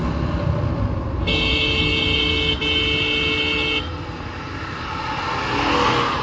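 A vehicle horn sounds for about two and a half seconds, one steady blast broken by a brief gap halfway, over the steady noise of a motorcycle ride. Near the end, road noise swells and fades.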